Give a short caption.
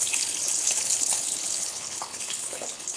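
Cornmeal-battered crappie fillets frying in a pan of hot oil.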